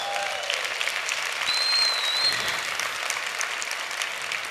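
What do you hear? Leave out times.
A large audience applauding.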